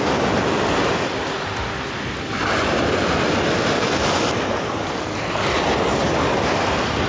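Sea waves washing in and breaking in surges about every three seconds, with wind buffeting the microphone.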